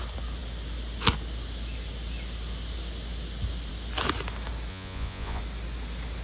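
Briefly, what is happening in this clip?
Wind rumbling steadily on the microphone outdoors.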